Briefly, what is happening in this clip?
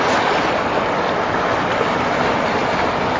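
Large pure car carrier passing at close range: a steady rush of water washing along its hull, with a faint low drone of the ship underneath.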